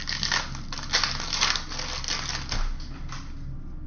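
Wrapper of a Panini Prizm basketball card pack crinkling and rustling in irregular bursts as it is opened and handled, dying away near the end.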